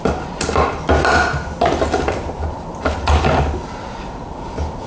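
Metal intercooler and its stand being handled and set against a small engine on a workbench: a string of clanks and knocks in the first three and a half seconds, then quieter handling.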